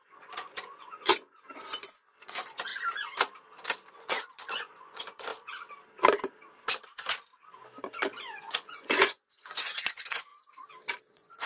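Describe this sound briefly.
Ceramic bowls and plates and metal cutlery clinking and knocking together while dishes are rinsed and handled in a stainless-steel sink: many sharp clinks in quick, irregular succession.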